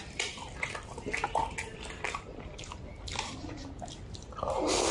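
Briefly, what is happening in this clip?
Close-miked wet chewing and lip-smacking on saucy noodles.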